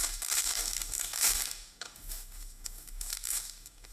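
Foil wrapper of a Panini Select football card pack crinkling and tearing as it is opened, busiest in the first two seconds. Then quieter rustling with a few light clicks as the cards are slid out.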